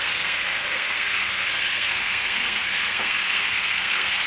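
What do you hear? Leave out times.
Vegetable kurma simmering in a kadai on a gas flame, giving a steady sizzling hiss.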